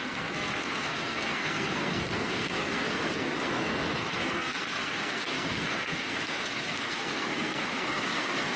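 A burning wooden building crackling, with a steady rush of flames and scattered sharp pops.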